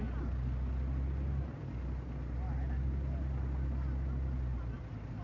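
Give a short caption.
Low engine rumble.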